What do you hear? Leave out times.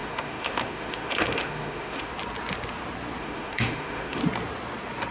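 Scattered small metallic clicks and ticks of a screwdriver working the terminal bolts on a motorcycle battery as the cables are freed from the posts.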